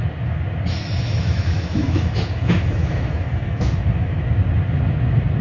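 Passenger train pulling away from a station, heard from inside the carriage: a steady low rumble that grows slowly louder, with a hiss coming in about half a second in and a few faint clicks.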